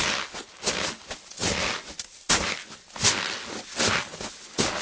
Foot steps in snow
footsteps, walking, snow, steps, Foot